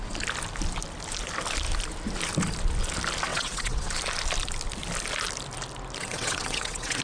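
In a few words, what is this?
hands mixing meat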